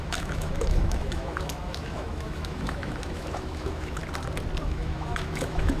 赤崁遊客碼頭, Baisha Township - In the dock
In the dock
Zoom H6 +Rode NT4
Penghu County, Baisha Township